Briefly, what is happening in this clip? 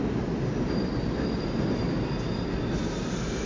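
R68 subway train rolling along the track with a steady low rumble.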